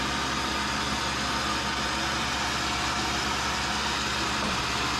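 Tool and cutter grinder running: the wheel spindle motor and the belt-driven workhead motor hum steadily while the part is brought up to the wheel, not yet touching it. A light tick about four and a half seconds in.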